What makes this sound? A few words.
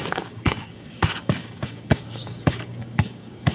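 knocks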